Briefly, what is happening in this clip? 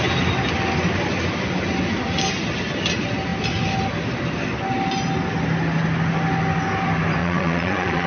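Passenger train coaches rolling past on the rails with a steady rumble and a few sharp metallic clanks from the wheels.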